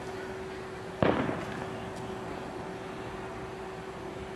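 An aerial firework shell bursting once with a sharp boom about a second in, its echo rolling away over the next half second.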